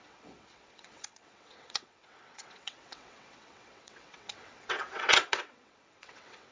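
Hard plastic puzzle-cube pieces clicking as corner pieces are fitted by hand onto a partly reassembled V-Cube 3x3. Scattered light clicks, then a louder clatter of pieces about four and a half seconds in.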